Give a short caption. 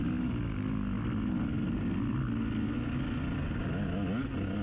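Several motocross bikes running hard on the track, their engines revving up and falling back again and again as they accelerate and shift. The engine notes overlap.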